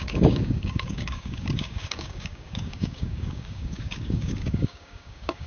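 Scattered light knocks, clicks and rustling as bamboo poles and metal wire are handled and fitted together.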